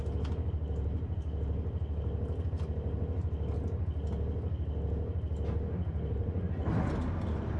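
Steady low drone of the boat's generator running, pulsing about twice a second, with scattered small clicks. About six and a half seconds in, a 12-litre Detroit diesel main engine starts and adds a louder, fuller rumble.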